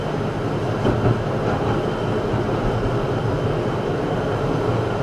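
Tram running along the street, heard from inside the passenger car: steady noise of wheels on rails, with two brief knocks about a second in.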